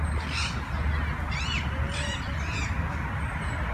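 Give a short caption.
Birds calling in the trees.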